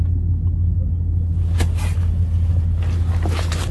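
A steady, low mechanical rumble, with a single light click about two seconds in.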